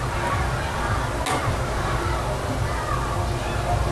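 Capacitor spot welder firing twice, about three seconds apart: each pulse is a short, sharp snap as the handheld probes weld nickel strip onto lithium-ion cells.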